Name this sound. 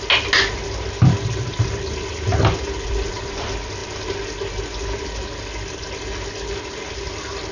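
baking tray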